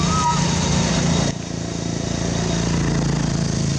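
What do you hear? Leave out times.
Low steady hum of a distant vehicle engine.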